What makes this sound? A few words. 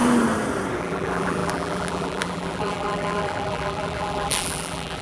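truck horn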